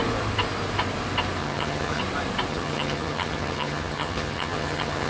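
A vehicle's turn-signal indicator ticking evenly, about two and a half ticks a second, over the low hum of the engine inside the cab.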